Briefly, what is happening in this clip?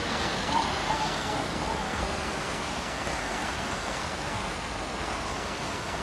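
Steady rushing of sea waves and wind, an even noise without a beat.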